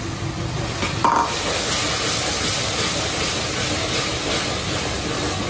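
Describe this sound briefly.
Tomatoes frying in hot oil in an aluminium pot.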